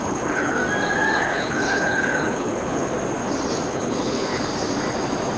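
Steady high-pitched insect trill, likely crickets, with faint bird calls about half a second in.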